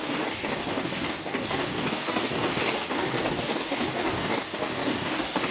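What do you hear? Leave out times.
Electric-hauled freight train passing at speed over jointed rail.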